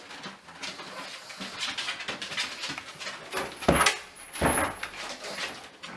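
Two pugs playing over a toilet roll on a tiled floor: scuffling and rustling throughout, with two louder dog sounds about four seconds in and again half a second later.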